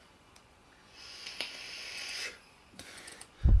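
A man taking a long drag: a breathy hiss lasting about a second and a half, then a short low puff of breath near the end as he blows out the cloud.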